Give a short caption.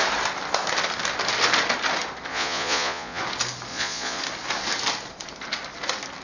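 Brown pattern paper rustling and crinkling as large sheets are handled and laid over cut pattern pieces.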